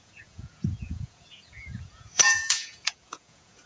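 A PCP air rifle fires a single shot, a sharp crack about two and a half seconds in, followed within the next second by two shorter clicks.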